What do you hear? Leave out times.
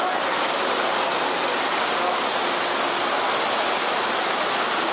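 Heavy rain pouring steadily, an even, unbroken hiss of water.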